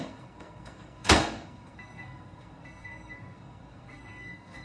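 Microwave oven door shut with a sharp clack a little over a second in, then a string of high keypad beeps as the cook time is entered.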